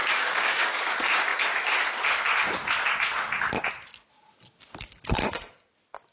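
Audience applauding, dying away about four seconds in. A sharp click and then a cluster of loud knocks follow a little after.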